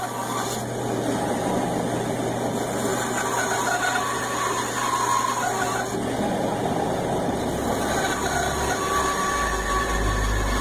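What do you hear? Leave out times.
Band saw running and cutting into a wooden board, making a series of notch cuts. A higher whine comes and goes over the steady running noise as the blade works through the wood.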